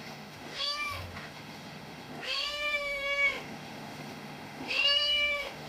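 A young cat meowing three times, each call rising then falling in pitch, the second one long and drawn out. It is meowing to be petted.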